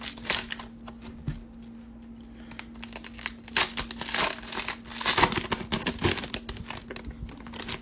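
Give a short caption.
Foil wrapper of a 2019 Panini Certified football card pack crinkling and tearing as it is opened by hand, in bursts of crackling with short pauses.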